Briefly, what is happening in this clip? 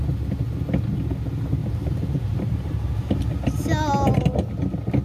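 Small tractor engine running steadily while towing a barrel train over a dirt track, with irregular clattering knocks from the plastic barrel cars bumping along.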